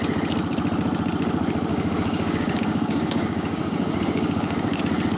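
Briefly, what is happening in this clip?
Outboard motor running steadily at low trolling speed, a fast, even engine beat.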